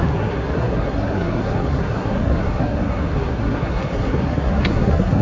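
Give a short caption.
Steady low outdoor rumble with no single clear source.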